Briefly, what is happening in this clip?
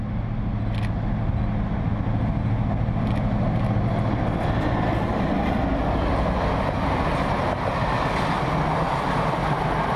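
NOHAB M61 diesel-electric locomotive, with its two-stroke EMD V16 engine, running past under power with a train of passenger coaches.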